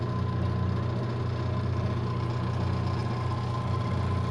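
Milling machine running steadily with its spindle turning a wiggler edge finder: an even low hum with a faint steady whine above it.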